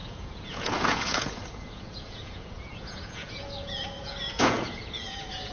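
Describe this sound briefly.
Rocks and a cardboard roof being handled by hand: a few sharp knocks and a short scraping rustle.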